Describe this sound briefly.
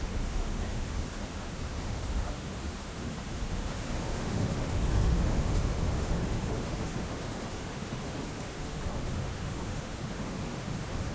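Steady rain with thunder.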